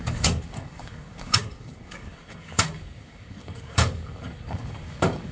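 About six sharp, irregularly spaced metal knocks: a steel bar striking and prying at frozen grain and ice packed into an auger's intake hopper and flighting.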